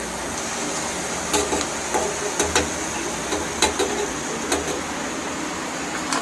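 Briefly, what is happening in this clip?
Light clinks and taps of a steel perforated frying spoon against the pan and a plate as fried lentil fritters are lifted out and tipped onto the plate, over a steady hiss of hot oil frying.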